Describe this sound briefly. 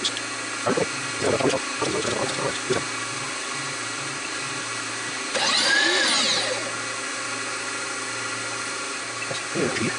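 Vertical milling machine spindle running with an edge finder, a steady whine with several tones.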